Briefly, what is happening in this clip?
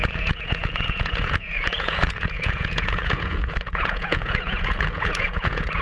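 Onboard sound of a Traxxas Grave Digger RC monster truck driving over grass and dirt. Its motor and gears whine, rising and falling in pitch with the throttle, over a steady rumble of tyres and wind on the truck-mounted camera. Frequent knocks come from the chassis bouncing over bumps.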